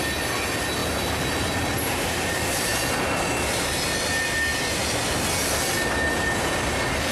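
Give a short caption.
Freight train of covered hopper cars rolling past close by: a loud, steady rumble and rattle of steel wheels on rail, with a faint high squeal of the wheels coming and going.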